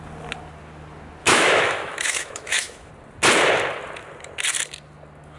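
Ithaca Model 37 12-gauge pump-action shotgun firing two shots about two seconds apart. Each shot is followed by sharp clacks as the pump is racked and the spent shell is ejected out the bottom.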